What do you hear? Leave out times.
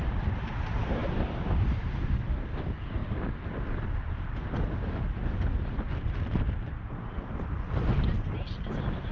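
Steady rush of wind buffeting a bicycle-mounted action camera's microphone while riding along a city street, mixed with road traffic.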